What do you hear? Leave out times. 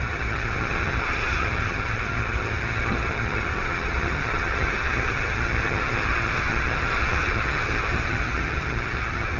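Whitewater rapids rushing steadily around an open canoe, heard from aboard, with a few brief louder splashes.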